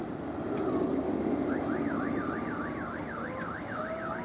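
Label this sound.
roller coaster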